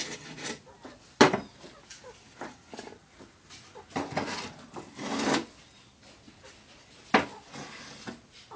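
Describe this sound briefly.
Hand plane shaving the sawn edges of a plywood seat board to take off splinters.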